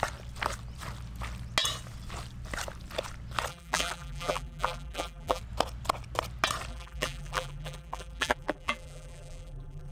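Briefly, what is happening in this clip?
Metal spoon stirring and tossing a wet salad in a stainless steel bowl.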